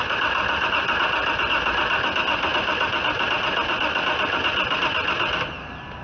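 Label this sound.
car engine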